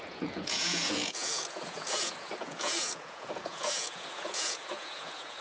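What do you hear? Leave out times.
Sea fishing reel being wound in against a heavy weight on the line.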